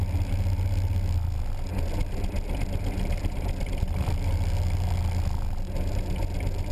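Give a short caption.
Motorcycle engine running at low road speed, a steady, loud pulsing exhaust beat heard from the bike itself.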